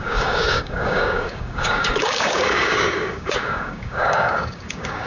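A person breathing heavily in a series of noisy puffs, about one a second, as he strains to reel a fish up to the kayak. A single sharp click sounds about three and a half seconds in.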